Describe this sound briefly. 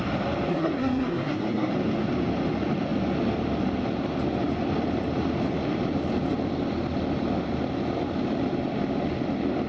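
Martin Mars flying boat's four radial piston engines running steadily, propellers turning, as it taxis on the water.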